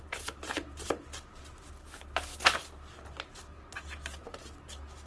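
A deck of tarot or oracle cards being shuffled by hand: irregular soft flicks and slaps of cards, one louder snap about two seconds in, over a steady low hum.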